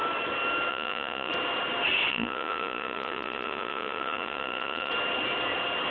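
Steady electrical hum and hiss with a few thin, high, steady tones. About two seconds in, a short, louder burst of noise breaks in, lasting under half a second.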